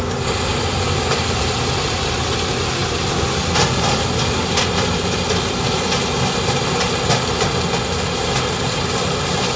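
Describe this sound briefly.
Case IH sugarcane harvester and a New Holland 3630 tractor running together while harvesting cane: a steady, heavy diesel drone under working load.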